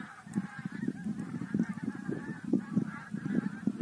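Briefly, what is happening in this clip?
A large flock of wild geese flying over, many birds honking at once in a continuous clamour, over an irregular low rumble.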